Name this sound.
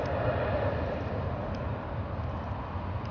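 jet airliner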